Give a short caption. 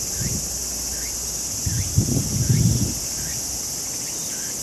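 Meimuna opalifera cicada (tsukutsuku-boshi) singing.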